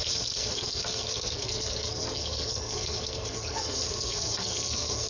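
Butter frying in a hot wok: a steady sizzle with scattered small pops as it bubbles and foams, stirred with a spatula.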